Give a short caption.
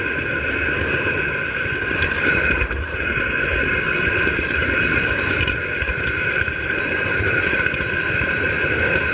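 Three-rail O gauge model train running along the track: a steady high motor-and-gear whine over the continuous rumble of wheels on metal rails.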